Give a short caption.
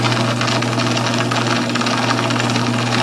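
Aquarium equipment running: a steady low electrical hum under a constant hiss of moving water, with a few light clicks.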